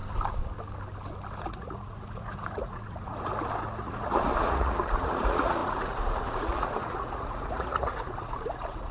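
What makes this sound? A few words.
engine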